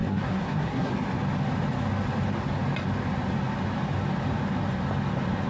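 Steady whirring hum of a kitchen fan running, with a single sharp click about three seconds in, as a wooden spoon stirs thick porridge in a saucepan.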